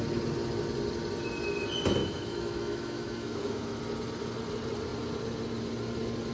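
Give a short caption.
Hydraulic power unit of a scrap metal baler, its electric motors driving the hydraulic pumps, running with a steady hum.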